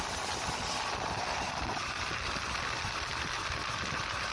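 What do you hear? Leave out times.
Motorboat running fast across open water: wind buffeting the microphone over the rush of the wake and spray and the engine's drone. The mix of noise shifts abruptly several times.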